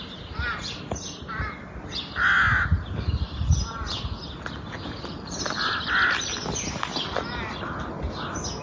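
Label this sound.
crow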